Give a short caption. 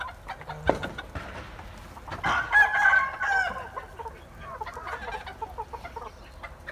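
Chickens clucking and calling, in scattered short calls.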